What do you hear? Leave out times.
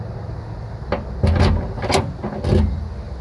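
Irregular sharp metallic clicks and clacks from a Toyota Tacoma tailgate latch mechanism and its linkage rods being worked by hand, with a dull hum beneath.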